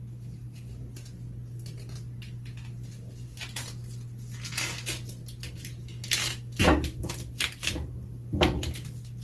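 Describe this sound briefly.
Duct tape being worked around an axe head by hand: crinkling and crackling of the tape as it is pulled and pressed down.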